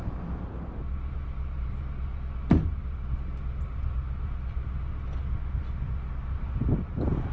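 Pickup truck engine idling with a steady low rumble. A single sharp knock about two and a half seconds in, and a couple of duller thumps near the end.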